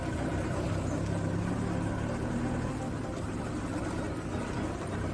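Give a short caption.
Maruti Gypsy 4x4's engine running steadily during an off-road drive, an even low hum.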